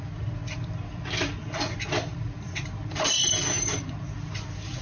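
Tableware being handled during a meal: a few soft taps and clicks, then one sharp clink of something hard striking a dish about three seconds in, with a short ringing tone. A steady low hum runs underneath.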